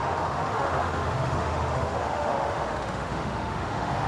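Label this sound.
motorcycle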